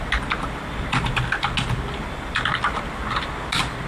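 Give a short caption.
Typing on a computer keyboard.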